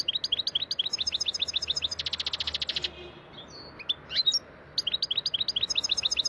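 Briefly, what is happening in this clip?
European goldfinch singing: long runs of fast, evenly repeated high notes mixed with quick rising and falling whistled notes and a few buzzy phrases.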